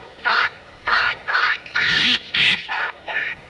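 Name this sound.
baboon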